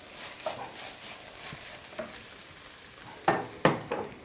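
Ground lamb and peas sizzling in a stainless steel frying pan over high heat while a wooden spoon stirs them. Two sharp knocks come near the end.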